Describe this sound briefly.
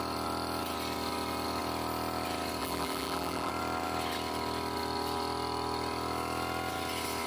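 Brush cutter engine running at working speed while its circular blade cuts through dense grass and saplings, the engine pitch wavering up and down under the changing load.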